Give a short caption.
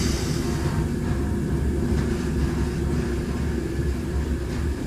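Train running along the track: a steady low rumble of wheels on rails.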